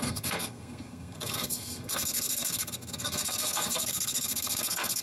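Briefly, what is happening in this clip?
A fine-point Sharpie marker scribbles rapidly back and forth on paper to fill in a shape, making a scratchy felt-tip sound.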